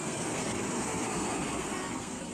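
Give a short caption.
Ocean surf breaking and washing up a sandy beach.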